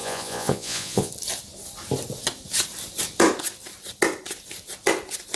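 Soft slaps and squelches of risen yeast dough being pulled from a dish and patted between the hands, with three sharper slaps in the second half.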